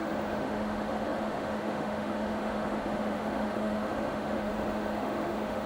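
Steady hiss with a constant low hum underneath, unchanging throughout, with no distinct events.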